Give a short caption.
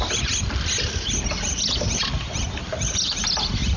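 Water lapping against a small boat's hull, with a low steady rumble.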